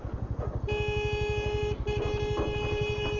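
A vehicle horn sounds in one long steady tone starting about a third of the way in, broken once for a moment, over the rapid low throb of a motorcycle engine running.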